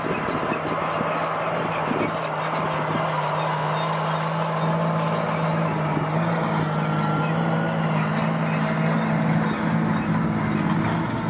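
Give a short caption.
A John Deere 8285R tractor's 9-litre diesel engine working under load as it pulls a 714 mulch tiller through corn stalks. The steady engine note grows louder as the tractor comes closer, and it stays loud as it passes close by.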